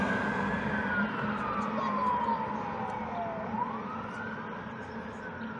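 Fire engine siren wailing, its pitch sweeping slowly up and down about once every four seconds, gradually growing fainter.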